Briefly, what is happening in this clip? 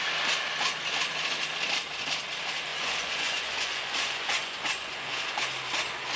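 Class 222 Meridian diesel multiple unit pulling away and passing close by, its underfloor diesel engines running and its wheels clicking over rail joints and points. It grows steadily louder, and the clicks come faster as it draws level.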